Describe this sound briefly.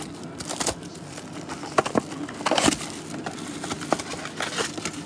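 Plastic wrap and foil card packs crinkling and crackling as trading-card blaster boxes are opened and handled, with scattered sharp clicks over a steady low background hum.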